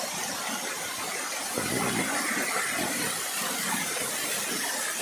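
Water splashing and churning in a tank crowded with catfish, a steady rushing hiss that swells slightly about two seconds in.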